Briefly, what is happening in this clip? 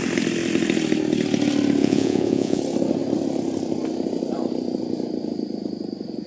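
DLE 55cc single-cylinder two-stroke gas engine of a giant-scale RC aerobatic plane running on a landing approach.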